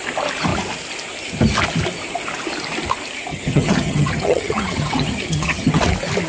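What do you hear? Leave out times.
Rowing boat under way.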